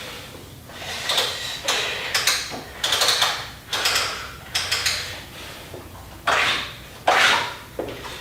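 Light dumbbells being picked up and handled, making a series of short scraping, rustling sounds, roughly one a second.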